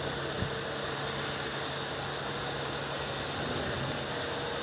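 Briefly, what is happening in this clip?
Electric waste incinerator running while it heats up.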